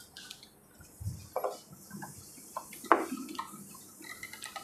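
Cloth duster wiping a whiteboard clean: a faint, irregular series of short rubs and squeaks.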